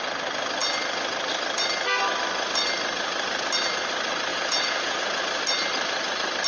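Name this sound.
crossing bell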